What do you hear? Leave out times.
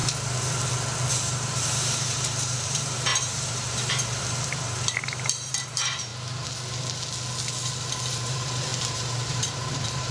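Kuruma prawns sizzling steadily on a hot teppanyaki steel griddle, over a steady low hum.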